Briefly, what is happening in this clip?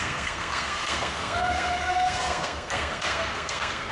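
Ice hockey play off a faceoff.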